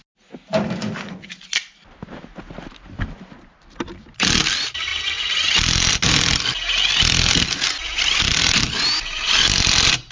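Cordless impact wrench hammering lug nuts off a steel car wheel: a loud, steady rattle of about six seconds with a few brief breaks, which starts about halfway through and stops shortly before the end. Before it come scattered knocks and rustling.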